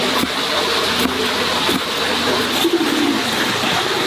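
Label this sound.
dove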